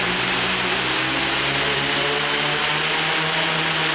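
Six brushless motors and propellers of a large homemade hexacopter running at about half throttle, a steady drone with a slight wavering in pitch, while the craft is held down so it cannot lift off.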